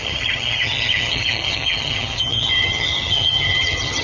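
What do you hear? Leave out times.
Several songbirds singing at once: overlapping rapid trills and chirping phrases, over a low steady rumble.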